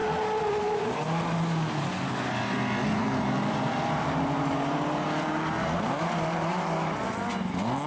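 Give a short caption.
Several bilcross race cars running together, their engines revving up and dropping back again and again through the corners.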